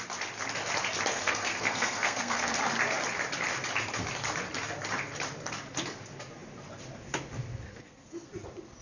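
Audience applauding after a piece, the clapping thinning out over several seconds to a few scattered claps. Near the end the string orchestra with keyboard starts the next piece.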